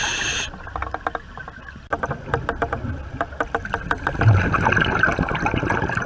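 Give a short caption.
Underwater sound picked up by a camera: crackling, bubbling water noise.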